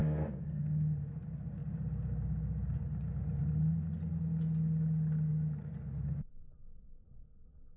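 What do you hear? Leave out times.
Truck-mounted V-box salt spreader at work, the truck's engine and the spreader running with a steady low hum while the spinner throws salt onto the pavement.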